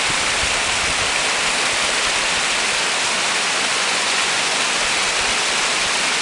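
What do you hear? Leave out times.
Small waterfall on a mountain stream, water rushing and splashing steadily over rocks.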